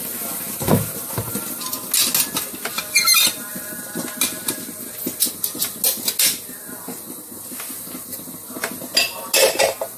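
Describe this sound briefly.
A rice cooker lid clicks open.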